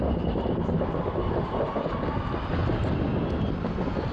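Light-rail train running past close by: a loud, steady rumble with no break.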